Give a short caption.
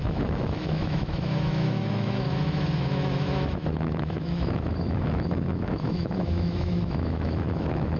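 V303 Seeker quadcopter's motors and propellers buzzing steadily in flight, the pitch wavering as the motors change speed, with wind rushing over the on-board microphone.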